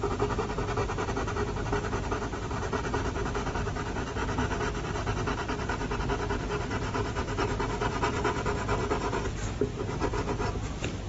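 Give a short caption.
White coloured pencil scratching faintly over toothy mixed media paper in very small circles, broken by a few brief pauses as the pencil lifts.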